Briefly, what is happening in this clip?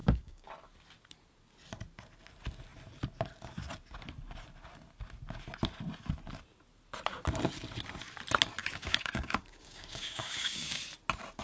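Handling of a cardboard stylus box and its contents: a paper manual rustling and sliding, with scrapes and a few light knocks as the pen and cable are laid in and the box is moved.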